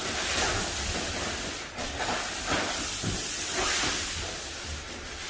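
Pad applicator on a pole sliding across a hardwood floor, spreading wet polyurethane: a faint hiss that swells and fades with the strokes.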